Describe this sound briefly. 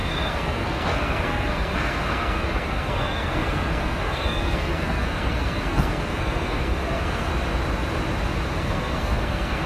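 Steady rumble and hum of factory machinery.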